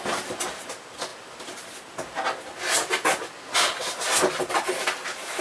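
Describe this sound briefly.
Cardboard boxes being handled and shifted: scattered knocks and clicks.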